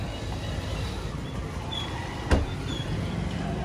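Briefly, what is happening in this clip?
Steady rumble of road traffic and vehicle engines.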